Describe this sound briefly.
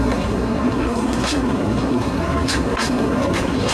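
Someone eating from a plate: a few light clicks of a metal fork against the plate and quiet chewing, over a steady low hum.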